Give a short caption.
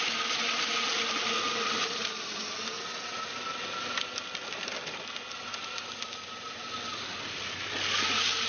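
Electric drive motors of a 24-volt Power Wheels ride-on toy Jeep whining steadily, with its hard plastic wheels rolling noisily on asphalt.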